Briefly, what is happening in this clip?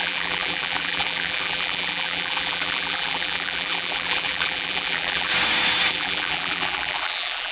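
Electric drill running at full speed, spinning the rotor of a washing-machine motor converted into a small generator. It is a loud, steady whine that starts suddenly.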